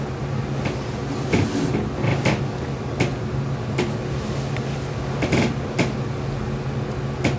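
Handling noise: about ten short, irregular clicks and rustles as the phone and clothing are moved close to the microphone, over a steady low hum.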